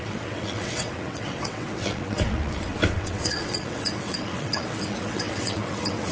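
Hands rolling layered sheets of soft dough into a log on a wooden board: faint rubbing with scattered small sticky clicks, which come more often from about three seconds in.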